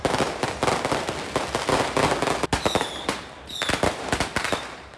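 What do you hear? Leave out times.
Firecrackers and fireworks going off.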